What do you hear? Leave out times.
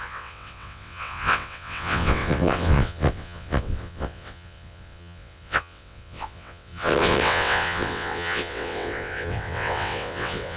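Water splashing and sloshing in irregular bursts.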